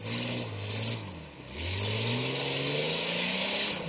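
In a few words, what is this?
SUV engine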